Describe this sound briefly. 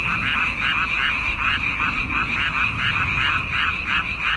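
Frog chorus: many frogs calling at once in a dense, rapid, steady trill.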